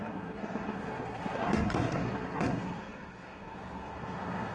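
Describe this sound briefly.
Aerial firework shells bursting.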